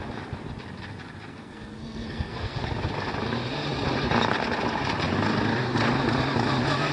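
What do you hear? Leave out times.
Rally car at full throttle on a gravel stage. It grows louder as it approaches, with a loud rush of tyres and thrown gravel as it passes.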